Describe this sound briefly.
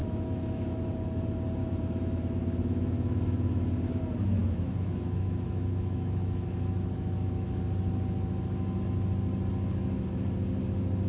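Diesel multiple unit running under way, heard from on board: a steady engine drone over the low rumble of the train.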